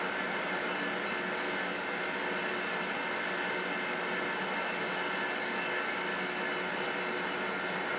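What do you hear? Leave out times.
Vertical milling machine's spindle running steadily, a whine of many steady tones, while a tap drill for a 3 mm thread is fed into an aluminium plate.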